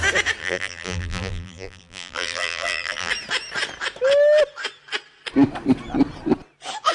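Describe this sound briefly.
Laughter: quick runs of high-pitched cackling and snickering.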